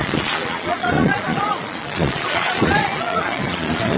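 Wind buffeting the microphone on a boat in rough, choppy sea, with people shouting and crying out in short calls through it.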